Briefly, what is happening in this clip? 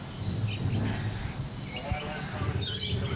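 Lories chirping.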